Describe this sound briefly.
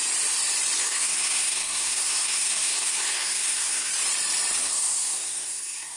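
Electric drill with a step drill bit boring out a hole in a stock Honda K-series fuel rail: the drill motor runs steadily as the bit cuts metal.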